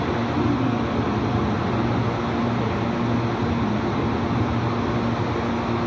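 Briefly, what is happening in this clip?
CPTM Série 8500 electric multiple unit rolling slowly along a station platform: a steady hum of its running gear and traction equipment, with a few low steady tones over the running noise.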